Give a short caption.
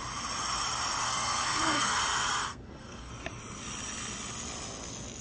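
A snake hissing.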